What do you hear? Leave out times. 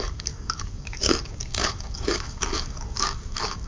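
Close-up mouth sounds of eating.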